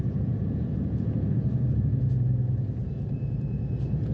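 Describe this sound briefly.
A city bus's engine and rumble heard from inside the cabin: a strong, steady low hum while the bus is moving.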